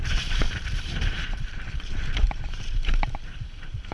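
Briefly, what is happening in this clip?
Mountain bike riding fast down a rough dirt trail: the tyres rumble and the bike rattles and knocks over the bumps, with wind buffeting the microphone.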